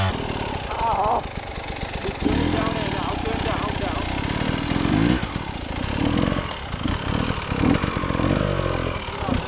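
Enduro dirt bike engine revving unevenly, rising and falling, as the bike is ridden and pushed up a steep muddy slope. Voices are heard over it.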